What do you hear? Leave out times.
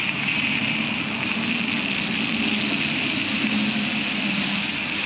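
Self-serve car wash pressure wand spraying coloured foam soap onto a pickup truck's tailgate and bumper: a steady hiss of spray with a low hum underneath.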